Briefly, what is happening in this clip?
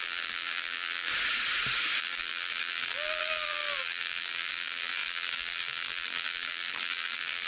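Small waterfall pouring into a rock plunge pool close by: a steady, loud hiss of falling and splashing water.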